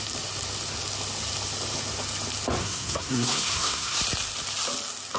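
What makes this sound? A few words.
frying onions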